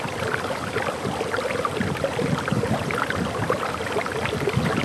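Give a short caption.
Water flowing and splashing over a waterfall in a steady, continuous rush, full of small splashes.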